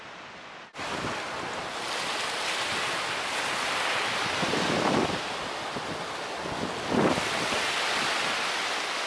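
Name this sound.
ocean surf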